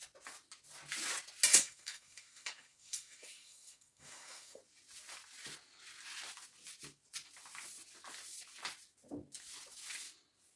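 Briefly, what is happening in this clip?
Stiff paper rustling and crinkling as a large sheet is folded and creased by hand, with hands sliding over the paper and scattered sharp crackles.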